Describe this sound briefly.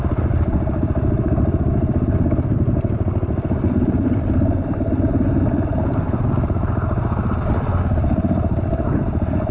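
Suzuki DR-Z dirt bike's single-cylinder four-stroke engine heard from on board while riding a rough track.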